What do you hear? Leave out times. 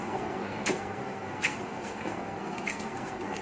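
Eating rice by hand from a paper wrapper: small scattered clicks of chewing and the crinkle of the paper under the fingers, over a steady background hum.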